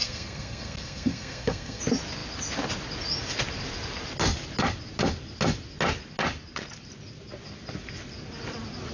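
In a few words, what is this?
wood chopping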